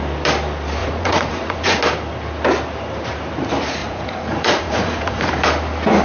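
Irregular clicks and knocks, about ten of them, sharpest a little past the middle and near the end, over a steady low hum.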